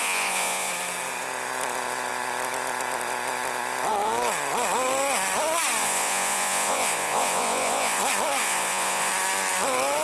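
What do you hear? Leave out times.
Traxxas T-Maxx 3.3's small two-stroke nitro engine, heard close up, revving up and down over and over as the truck drives.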